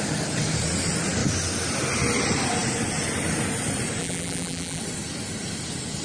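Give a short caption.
Aerosol spray paint can hissing in a long, continuous spray, laying white paint along a strip between masking tape.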